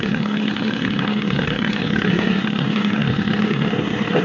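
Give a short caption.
Pulling garden tractor's engine running steadily, getting slowly louder as the tractor drags the weight sled down the track.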